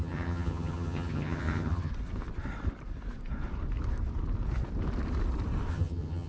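Wind rushing over the microphone and the steady clatter of a mountain bike descending a rough trail at speed, its tyres running over roots and stones.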